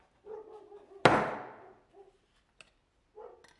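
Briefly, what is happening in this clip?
Metal-on-metal clanks and clinks of a steel adjustable wrench against the air pistol's cylinder and end cap.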